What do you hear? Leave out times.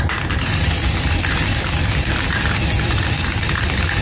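Aerosol spray-paint can hissing steadily as it sprays paint onto a bicycle frame.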